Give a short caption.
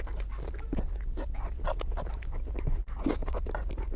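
Close-miked wet chewing, lip smacks and sticky mouth clicks of someone eating soft cream cake, a steady run of short smacking sounds.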